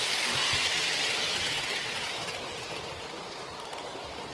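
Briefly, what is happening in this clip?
HO-scale model train running along its ceiling-mounted track.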